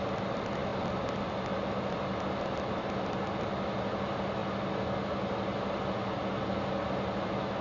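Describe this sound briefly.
Electric table fan running steadily: an even rush of moving air with a low motor hum underneath.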